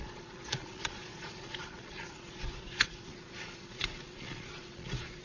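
Silicone spatula stirring and scraping rice as it fries in butter in a cast iron pot, heard as irregular soft clicks and scrapes over a faint steady hum.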